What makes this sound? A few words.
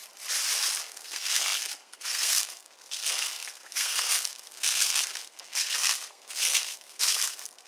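footsteps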